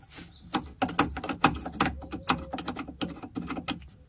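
Small pointed tool picking and scraping at the plastic clip of a fuel-line quick connector, flicking dirt out of it: a fast, irregular run of sharp little clicks and scrapes.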